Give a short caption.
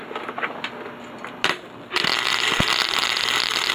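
Wire-feed welder's arc crackling and buzzing as a weld bead is run along a steel clamp.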